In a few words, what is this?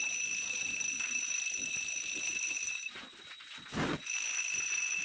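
bell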